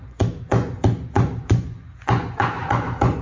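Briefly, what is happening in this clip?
A cleaver chopping raw pork into mince on a wooden cutting board.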